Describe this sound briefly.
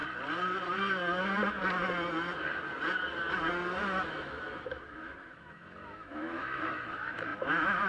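Yamaha YZ125 two-stroke motocross engine revving hard under racing throttle, its pitch climbing and falling again and again as it is worked through the track.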